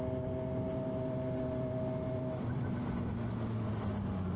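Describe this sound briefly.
Suzuki GSR 600's 599 cc inline-four engine running steadily under way.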